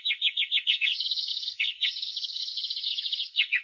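A bird chirping in a rapid series of short, high notes that each slide downward, about seven a second, turning into a faster, higher trill about a second in.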